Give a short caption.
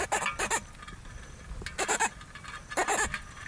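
A catfish held out of the water croaking in short rasping pulses, coming in four clusters of two to four pulses while it is handled.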